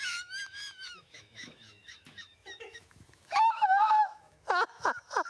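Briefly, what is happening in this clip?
A man and a woman laughing helplessly, with high-pitched, wheezing, squealing laughs broken by breathless pauses.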